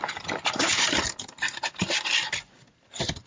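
A small cardboard model-car box and its plastic insert being opened by hand: rustling and scraping with a few sharp clicks, dying down to a couple of short taps near the end.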